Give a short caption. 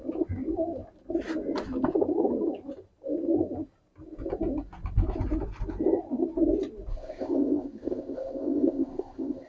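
A loft flock of domestic pigeons (Sialkoti and Rampuri dub-wala breeds) cooing.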